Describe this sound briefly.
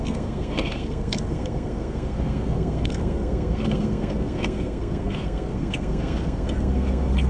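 Chewing, with small clicks and scrapes of a plastic spoon in a cup of food, over a low steady hum inside a car.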